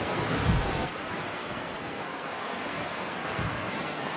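Steady wind and open-water noise on the microphone, with a low gust buffet about a second in.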